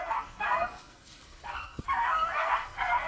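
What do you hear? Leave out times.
A pack of rabbit hounds baying on a rabbit's trail during the chase, several voices overlapping.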